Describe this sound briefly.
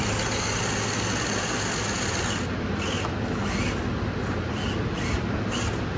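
Small electric motors and gear drives of two RC scale trucks, a Hummer H2 and a Land Rover Defender, whining as they pull against each other in a tug of war.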